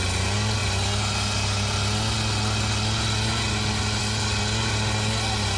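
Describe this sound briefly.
Two-stroke petrol rail saw running steadily, its abrasive cut-off disc grinding through a steel railway rail without letup.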